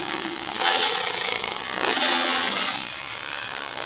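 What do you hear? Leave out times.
Big cats growling and roaring as if fighting, in a run of rough, rasping bursts.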